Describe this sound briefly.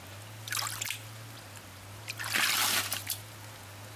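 Hands groping and scooping through shallow muddy water, giving irregular splashes and sloshes with short pauses between them.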